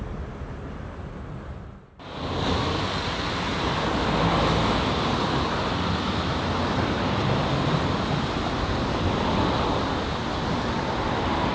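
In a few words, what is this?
tram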